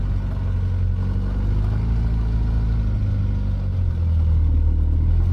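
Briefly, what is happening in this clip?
Renault 750 (4CV)'s small rear-mounted four-cylinder engine running at low speed while the car is driven slowly out of a garage.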